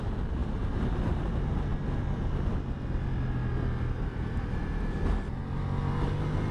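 Ducati Multistrada V4 Pikes Peak's V4 engine running at a steady cruise in third gear, heard onboard with wind rushing over the microphone.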